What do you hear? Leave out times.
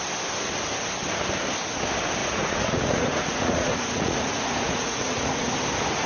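Polaris Rush Pro R two-stroke snowmobile riding along a trail.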